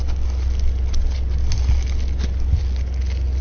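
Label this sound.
slime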